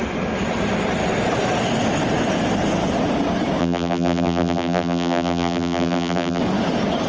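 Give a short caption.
Class 56 diesel-electric freight locomotive (Ruston-Paxman V16) approaching and passing.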